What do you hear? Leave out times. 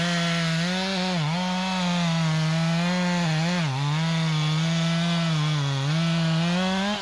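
Stihl MS 462 C-M two-stroke chainsaw cutting into beech at full throttle, its pitch dipping and wavering under load.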